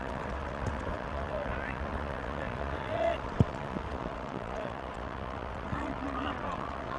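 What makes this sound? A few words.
players shouting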